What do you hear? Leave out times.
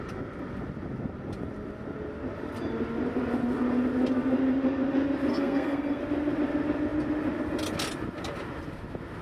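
A 1904 electric tram runs along street track, heard from its open front platform: wheels rumbling on the rails under a steady wind noise.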